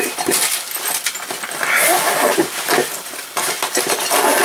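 A cast iron Dutch oven being set into its padded carry bag and the bag closed over it: fabric rustling and light handling knocks, with a brief squeak about two seconds in.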